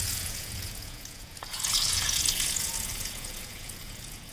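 Hot oil tempering of mustard seeds, dried red chillies and curry leaves sizzling as it is spooned onto coconut chutney. The sizzle fades, swells again about two seconds in, then dies down.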